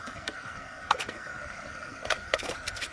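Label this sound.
PVC pipe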